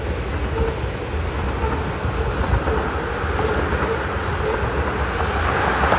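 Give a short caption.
Freight train of tank cars rolling over a concrete railroad bridge: a steady low rumble of wheels on rail, with short repeated clicks from the wheels.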